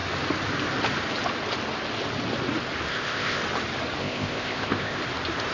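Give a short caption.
Small lake waves lapping against shoreline boulders.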